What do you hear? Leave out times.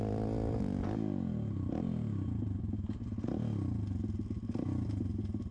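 Pit bike's small single-cylinder four-stroke engine revving up and down again and again while being ridden, heard close up from the rider's helmet.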